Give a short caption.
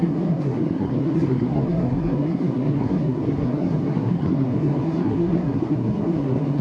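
Steady in-flight cabin noise of a Boeing 737-800 heard from a window seat over the wing: its CFM56-7B turbofans and the airflow blend into a dense, low rush that holds an even level. A few faint high clicks sound now and then.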